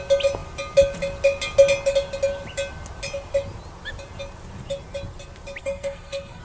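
A bell clanking over and over in quick, uneven strokes on one note, with a short break about halfway through.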